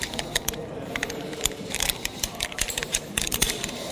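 Metal rope-access hardware (carabiners and rope devices) clicking and clinking as it is handled on the rope, with two sharper snaps in the second half.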